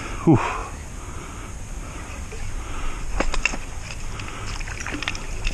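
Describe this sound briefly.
Light splashing and sloshing of creek water as a hooked brown trout is played and scooped into a landing net, with a few sharp clicks of handling.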